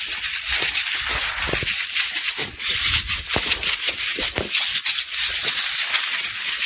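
Rustling and scuffing of footsteps through leafy crop plants and weeds, over a steady hiss, with two sharp clicks about three and four seconds in.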